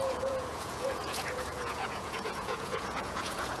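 A dog panting faintly, with a string of short, soft tones spread through the few seconds.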